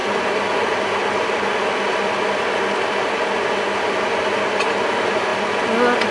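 Steady whirring hum of a running kitchen fan, with a few faint clicks in the second half.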